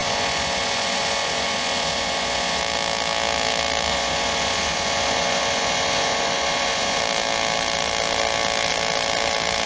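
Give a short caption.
AC TIG welding arc from an Everlast PowerTig 250EX on aluminium.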